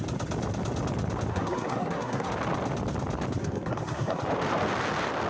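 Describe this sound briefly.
Wind buffeting the phone's microphone aboard a small outrigger boat out on open sea: a loud, steady rush.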